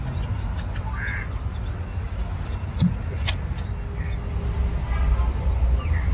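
Crows cawing, with a longer, harsher call near the end, over a steady low rumble. A single sharp knock comes about three seconds in.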